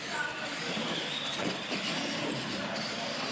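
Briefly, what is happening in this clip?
Electric R/C monster trucks racing on a concrete floor: the motors whine, rising and falling in pitch as the throttle changes, over the rolling noise of the tires.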